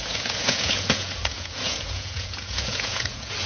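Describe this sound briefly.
Sugarcane stalks being chopped at the base, with sharp irregular cracks and knocks, among dry sugarcane leaves that rustle and crackle throughout.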